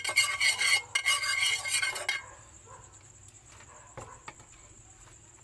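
A metal spoon scraping around a frying pan, spreading a thin layer of oil, for about two seconds before it stops abruptly. A few faint clicks follow.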